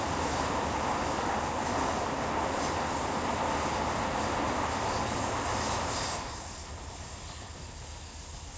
Interior train tunnel, underground, metro, subway, cutting, bridge, underground station
other-train-passing, travel, above-ground, tube, tunnel, metro, overground, travelling, light-rail, train, underground, field-recording, moving, interior, subway, other-train-passes, cutting, train-passing